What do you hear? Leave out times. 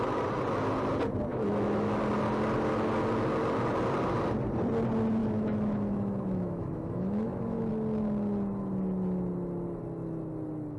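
Ford Focus ST track car engine heard loud from inside the cabin under hard acceleration.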